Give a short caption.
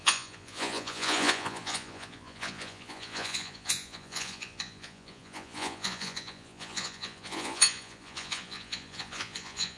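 Two steel open-end wrenches clinking and rattling against a brass quick-connect air fitting as it is tightened into the inlet of an air ratchet. Irregular clicks and scrapes.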